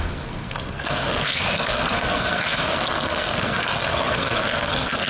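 Juice from hand-squeezed mandarin oranges trickling faintly through a wire mesh strainer into a stainless steel skillet, starting about half a second in, with a few brief drips.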